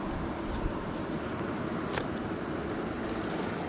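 River water rushing steadily past a stony bank, with a single sharp click about two seconds in.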